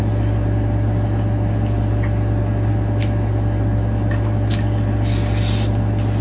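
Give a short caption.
Hands picking through a sauce-soaked seafood boil of shrimp, crawfish and corn, making soft wet squishes and a few faint clicks over a steady low electrical hum.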